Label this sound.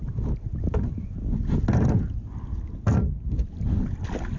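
fish splash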